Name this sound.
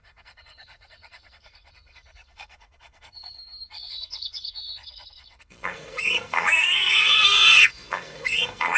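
pig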